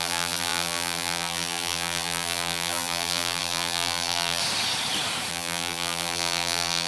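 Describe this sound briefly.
Heavy log-laden truck driving past on a dirt road.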